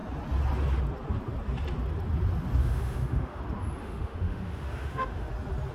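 Road traffic running steadily with a low rumble, and a short car horn toot about five seconds in.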